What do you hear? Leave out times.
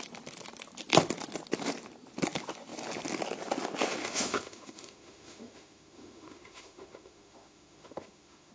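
Packaging being unwrapped by hand: a thin wrapper crinkling and rustling in bursts, with a few sharp clicks and knocks in between.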